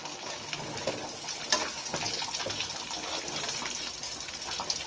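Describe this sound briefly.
Chicken pieces sizzling in a metal wok, with tongs scraping and clicking against the pan now and then as they are turned.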